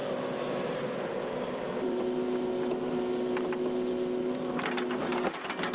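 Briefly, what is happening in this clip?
Hydraulic excavator's diesel engine running steadily under load.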